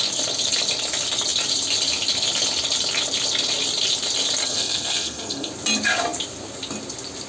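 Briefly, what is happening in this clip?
Chicken pakoras deep-frying in oil in a steel kadai.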